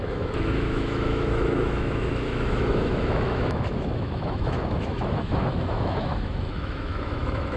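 Motorcycle engine running under way, mixed with steady wind and road noise on the bike-mounted microphone.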